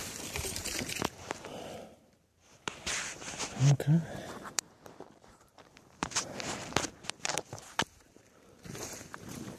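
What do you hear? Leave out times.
Dry brush and dead twigs rustling and crackling against the body and phone as a hiker pushes through dense undergrowth.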